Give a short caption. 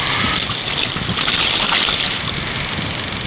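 Water splashing and sloshing in the shallows as a hooked snook thrashes while being landed by hand.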